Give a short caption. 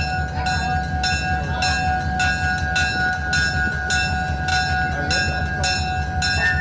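Diesel locomotive running with a steady low rumble as the train moves through the station.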